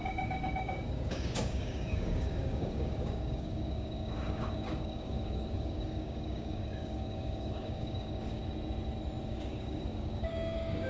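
Train door-closing chime beeping rapidly for about a second, then the doors shut with a sharp knock. Under it and after it runs the steady rumble of the MRT car, with a steady whine coming in near the end.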